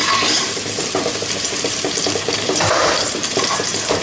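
Okra pieces sizzling in hot oil in a metal kadai, with a perforated slotted ladle scraping and clicking against the pan as they are scooped out. The okra is fried through and no longer slimy.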